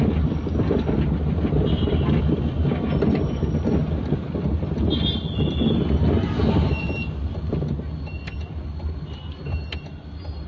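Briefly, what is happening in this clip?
Road and engine noise heard from inside a moving car in town traffic.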